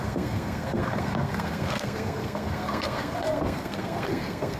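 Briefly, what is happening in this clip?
Small plastic kayak being paddled: the paddle blades dip and splash in shallow water, with irregular sharp splashes and drips over a steady water-and-wind noise on the microphone.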